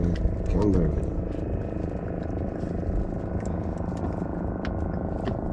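Steady low hum of a boat engine running, with a short burst of a man's voice about half a second in and a few light clicks and knocks.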